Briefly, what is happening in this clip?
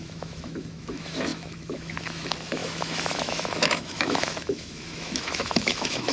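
Gear being handled in a fishing kayak: scattered small knocks and clicks.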